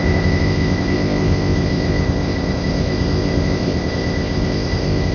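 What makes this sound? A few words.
car engine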